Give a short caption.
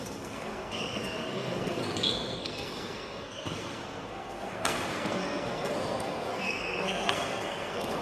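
Badminton rally on an indoor court: sharp racket strikes on the shuttlecock and short squeaks of sports shoes on the court floor, echoing in a large hall.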